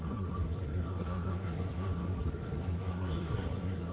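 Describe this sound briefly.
Diesel heavy equipment running steadily with a low rumble.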